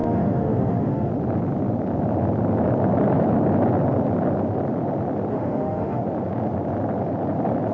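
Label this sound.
rumble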